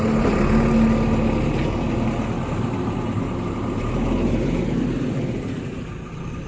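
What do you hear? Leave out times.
JCB backhoe loader's diesel engine running under load as the front loader bucket pushes soil, rising and falling with the work.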